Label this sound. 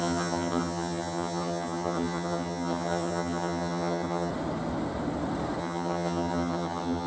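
diesel locomotive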